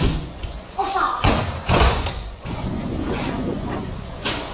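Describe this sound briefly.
Children jumping and landing barefoot on foam plyo boxes and gym mats.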